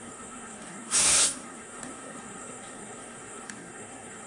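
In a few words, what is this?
air wrench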